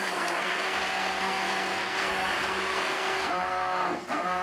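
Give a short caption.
Hand-held immersion blender running in a stainless steel bowl, puréeing watermelon chunks with sugar, lemon juice and water into a liquid.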